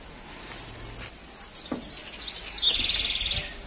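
A bird calling: a few short high chirps, then a quick trill of rapid notes lasting under a second, heard faintly.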